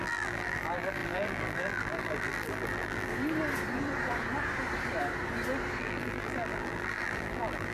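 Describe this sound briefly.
Crows cawing repeatedly over a steady background of outdoor noise.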